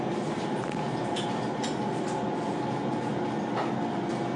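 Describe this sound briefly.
Machinery of a biomass gasification plant running with a steady mechanical drone, broken by a few short knocks and clanks.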